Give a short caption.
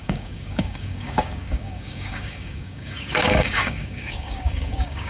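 Dry bamboo poles and a machete being handled: scattered sharp, hollow knocks and clatters with long pauses between them.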